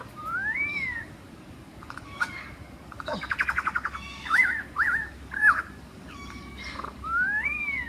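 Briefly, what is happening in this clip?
Superb lyrebird singing a long, varied run of loud whistled phrases that seem able to come from another direction.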